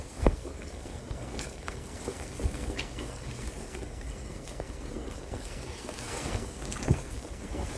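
Hot pot broth simmering in a divided stainless-steel pot while a wooden ladle scoops broth and pours it into a bowl. A few light clicks of utensils against the pot.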